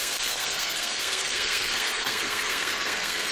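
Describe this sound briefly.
Sliced bamboo shoots and preserved pork sizzling as they are stir-fried in a stainless steel wok, a wooden spatula tossing and scraping them, with a few sharp knocks of the spatula against the pan.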